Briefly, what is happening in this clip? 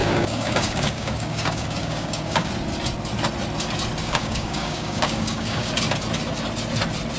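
Diesel engine of a Fiat 55-90 tractor running steadily while it drives a small square baler through hay.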